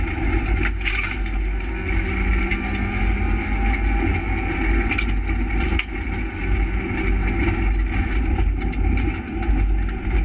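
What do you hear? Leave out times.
Renault Twingo R1 rally car's four-cylinder engine heard from inside the cabin, revving hard, its pitch rising and falling again and again, over a heavy rumble of road and wind noise with scattered knocks.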